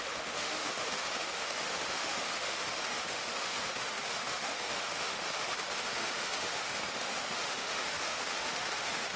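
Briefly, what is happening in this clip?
Long strings of firecrackers going off in a continuous, dense crackle of rapid bangs that never lets up.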